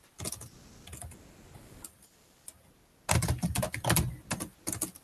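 Typing on a computer keyboard: a few light, scattered keystrokes, then a quicker run of key clicks from about three seconds in.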